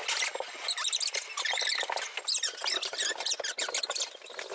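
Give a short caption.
Plastic drop sheets crinkling and rustling as a person moves about on and against them, in irregular scratchy bursts with small clicks.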